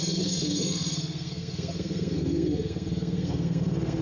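A small engine idling steadily with an even, rapid pulse.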